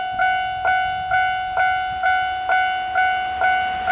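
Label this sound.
level crossing bell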